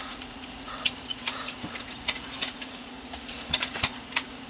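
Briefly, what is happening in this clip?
Irregular light clicks and taps from hands handling the Sony EV-C3 8mm VCR's tape-deck mechanism and its circuit board, over a faint steady hum.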